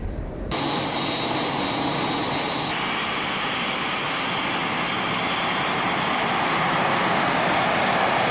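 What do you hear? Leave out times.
BAE Hawk jet trainer's Adour turbofan running: a steady rushing jet noise with a high whine.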